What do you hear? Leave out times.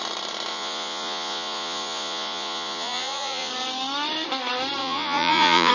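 Drag racing motorcycle engines.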